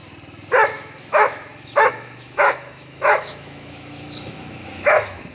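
Young German Shepherd barking as it runs: five short barks about 0.6 s apart, then one more after a pause, over a steady low vehicle engine hum.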